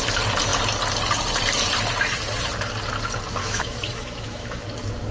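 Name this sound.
tap water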